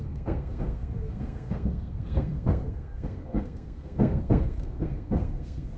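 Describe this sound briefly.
Meitetsu 6000-series electric train pulling away from a standstill.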